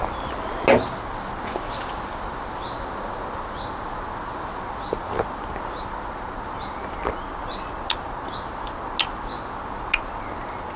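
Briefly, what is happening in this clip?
A man sipping and tasting beer.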